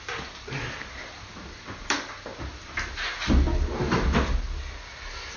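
Scattered knocks and clicks of kitchen knives being handled and set down on a plastic cutting board, with a louder, duller run of knocking about three and a half seconds in.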